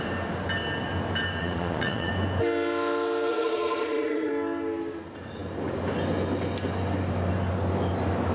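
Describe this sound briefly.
SunRail commuter train sounding its multi-tone air horn.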